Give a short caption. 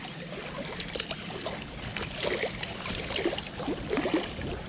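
Small waves lapping and splashing at a lake shore, with many irregular little splashes and ticks over a steady low wind rumble.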